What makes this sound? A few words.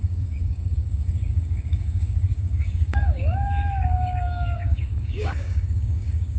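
rooster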